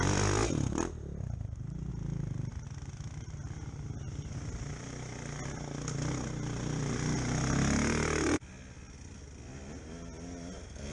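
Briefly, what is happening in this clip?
Enduro dirt bike engines.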